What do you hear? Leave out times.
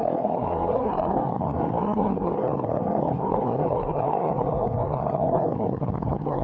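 A car driving: steady engine and road noise.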